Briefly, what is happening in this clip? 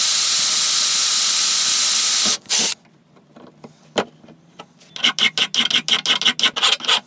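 Hand hacksaw cutting through a cast metal lathe headstock stand held in a vise, in rapid back-and-forth strokes with a few short pauses.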